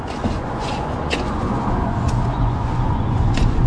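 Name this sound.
vehicle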